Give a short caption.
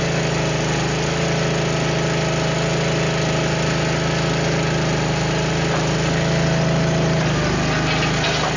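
Toro Dingo TX420 mini skid steer's engine running steadily while driving a hydraulic planetary auger that bores into gravel.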